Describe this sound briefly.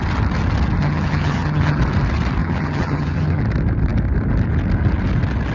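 Steady road noise of a moving car, a low rumble with no distinct events.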